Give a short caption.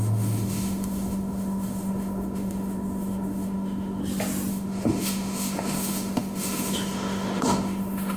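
Handling noise from a phone being moved and bumped: scattered soft knocks and rustles.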